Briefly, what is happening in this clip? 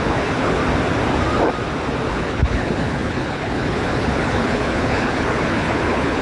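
Steady rush of churning water and splashing in an indoor pool.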